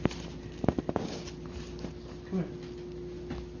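A few sharp clicks and light handling noises from gloved hands and a blade at the skin, over a faint steady hum.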